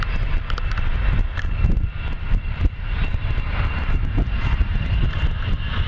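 Jet engines of an easyJet Airbus A320-family airliner running at takeoff power on its departure roll: a steady high whine over a deep roar. Heavy wind buffeting on the microphone runs underneath, with short crackles.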